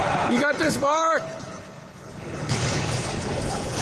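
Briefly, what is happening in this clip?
Voices and shouts of players and spectrators in a large echoing sports hall, with a basketball bouncing on the wooden gym floor. A single short, high whistle blast.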